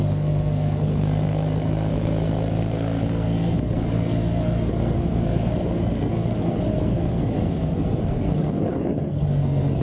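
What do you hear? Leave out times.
1966 Triumph TR6R Trophy's 650cc vertical-twin engine running under way on the road, its pitch shifting a few times as the rider changes speed.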